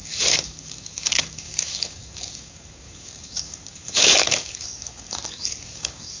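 Gloved fingers scraping and raking through dry, crumbly soil in a few short scratchy bursts. The longest burst comes about four seconds in.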